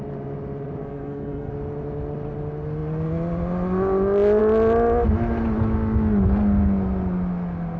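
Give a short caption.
BMW S 1000 XR's inline-four engine through a Cobra slip-on exhaust with the dB killer removed, heard from the rider's position, accelerating through the gears. The note rises under throttle and falls back at each shift, several times.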